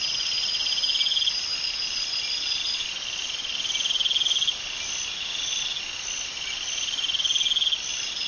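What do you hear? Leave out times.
Night insects chirping.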